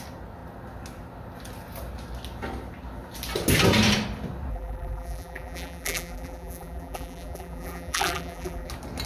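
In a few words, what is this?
knocks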